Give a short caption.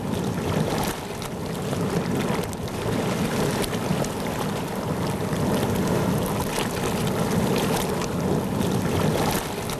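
Hot spring water flowing and bubbling.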